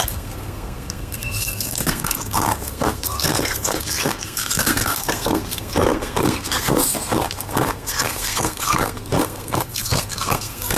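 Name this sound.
ice chewing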